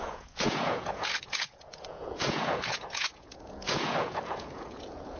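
Three shots from Marlin lever-action rifles, about a second and a half apart, each trailing off in a short echo.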